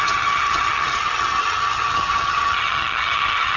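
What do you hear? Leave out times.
Sound decoder of an H0 model of the MÁV M28 'Mazsola' diesel shunter, playing diesel engine sound through the model's small speaker as it runs along the track, with a steady high whine.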